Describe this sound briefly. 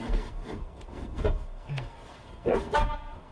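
A car seat being lowered and shifted into place on its floor tracks, its frame knocking and scraping against the floor and rails in a string of irregular clunks.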